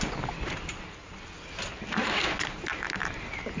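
A few light clicks and knocks of rocks being handled, stone against stone, starting about two seconds in after a quiet start.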